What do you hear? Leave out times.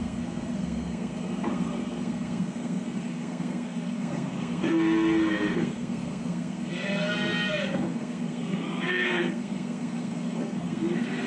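Dairy calves mooing: about nine separate calls, some in quick pairs, over a steady low hum.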